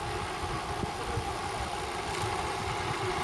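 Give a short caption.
Road bicycle coasting downhill: steady tyre rumble and road vibration, with wind noise on a handlebar-mounted camera's microphone.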